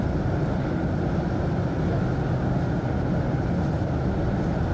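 Montréal Métro MR-73 rubber-tyred train heard from inside the car, running at speed through a tunnel: a loud, steady running noise with most of its weight low, holding even throughout.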